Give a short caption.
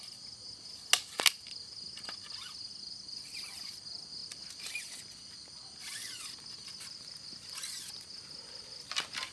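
A steady, high-pitched chorus of crickets trilling in the dark.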